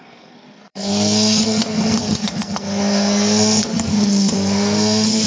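Peugeot 208 hatchback's exhaust running loudly at a steady, held note, dipping briefly a few times, with short crackles through it. It cuts in abruptly about half a second in, after a faint steady hiss.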